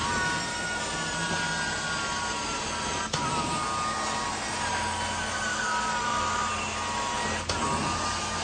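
Steady rush of suction from a truck-mounted hot-water extraction carpet-cleaning wand being drawn across carpet, with high whistling tones that shift in pitch as the airflow changes. Three sharp clicks, each after a brief dip in the sound, mark the wand being lifted and reset between strokes.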